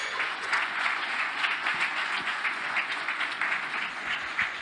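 Audience applauding, a dense patter of many hands clapping.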